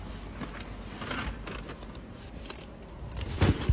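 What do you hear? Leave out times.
A polystyrene foam cooler box being gripped and lifted from a car's cargo area: foam rubbing and squeaking with a few knocks.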